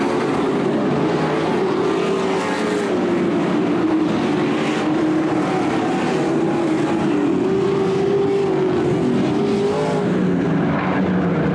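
Several dirt-track race trucks running hard around the oval, their engines overlapping, each pitch rising and falling as they pass and lift for the turns.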